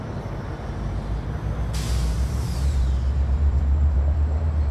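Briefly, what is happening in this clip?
GO Transit bilevel commuter train passing, its steel wheels rumbling over the rails with a few sharp clicks and a faint high squeal.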